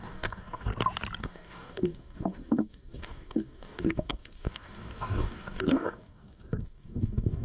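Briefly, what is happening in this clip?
Water gurgling and sloshing as heard by a camera underwater.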